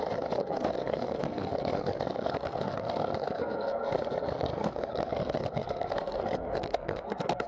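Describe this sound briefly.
Heavy wind rush and buffeting on a motorcycle-mounted camera's microphone, with the motorcycle's running under it, as the bike rides at speed in the rain.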